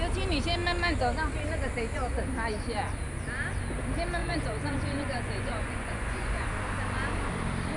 Shangzhi Rd., Hualien City - on the roadside
Selling vegetables on the roadside, Traffic Sound, Crowing sound